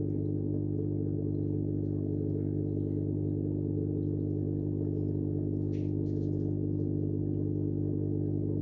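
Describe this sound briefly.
Steady low mechanical hum that does not change, with a few faint clicks.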